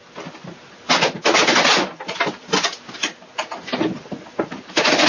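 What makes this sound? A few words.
power tool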